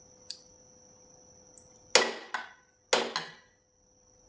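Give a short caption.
Steel spoon knocking against a dish while yogurt is spooned over eggplant.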